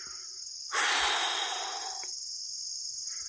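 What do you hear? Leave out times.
Insects trilling in a steady, high-pitched chorus, with a few faint bird chirps.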